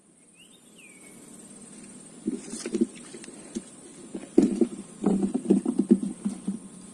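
Irregular soft knocks and rustling from handling fishing gear and the camera at the bank, loudest from about two seconds in. A steady high-pitched whine runs under it throughout, and there is one short rising-and-falling chirp near the start.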